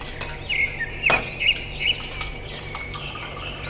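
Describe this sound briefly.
Birds chirping steadily in the background while sattu sharbat is poured from a jug into glasses.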